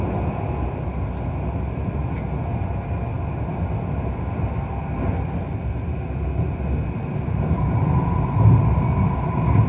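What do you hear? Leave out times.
Keio 5000-series train running, heard from inside the car.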